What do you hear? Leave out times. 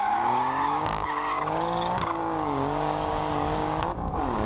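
Alfa Romeo Giulia Quadrifoglio's 2.9-litre twin-turbo V6, heard at its exhaust tips on track. The engine note climbs under acceleration and drops abruptly at gear changes, several times over.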